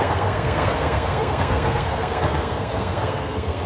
Palace View, London, UK - Train Tracks and Early Autumn at the Grove Park Nature Reserve
This recording was made at the Grove Park Nature Reserve. Passing trains at the nearby Hither Green junction provide a clickety-clack background to frolicking squirrels, squeaking gates and wailing children. Recorded on a ZOOMQ2HD
2 September